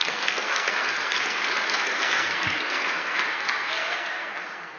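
Audience applauding after a talk, swelling at the start and dying away near the end.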